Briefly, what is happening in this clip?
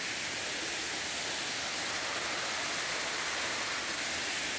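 Steady rush of a mountain stream flowing through the gorge below the waterfall, an even noise with no rhythm.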